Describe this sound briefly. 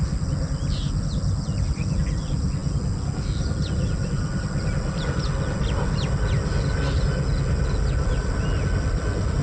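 Open-country ambience.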